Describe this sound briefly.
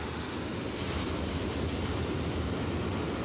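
Ocean surf breaking and washing up a sandy beach, a steady rush of waves with gentle swells in loudness.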